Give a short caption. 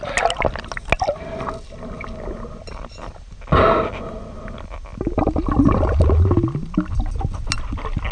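Water gurgling and sloshing around a camera held at and under the sea surface, with scattered sharp clicks and knocks. Several louder rushes of water swell and fade.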